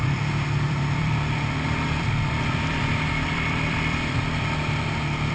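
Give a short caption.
ATV (quad bike) engine running steadily while being ridden, heard from on the machine, with a light hiss of wind noise on the microphone.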